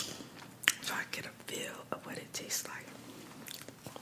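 Close-miked handling of a fried chicken sandwich and fries on their paper wrapping: a few sharp clicks and soft crinkles, with quiet mouth sounds.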